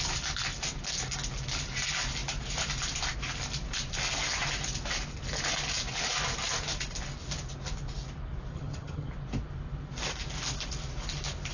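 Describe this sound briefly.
Foil wrapper of a trading-card pack crinkling and tearing as gloved hands open it and peel it off, with cards handled and set down. A steady low hum runs underneath.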